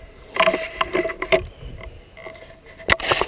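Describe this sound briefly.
Longboard wheels rolling fast on asphalt, heard from a camera mounted on the board: a steady roar with small clicks from the pavement.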